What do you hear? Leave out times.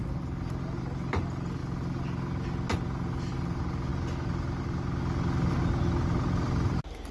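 A machine engine running steadily.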